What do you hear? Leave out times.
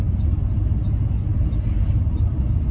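Steady low rumble of a bus's engine and road noise, heard from inside the cab while cruising on a highway.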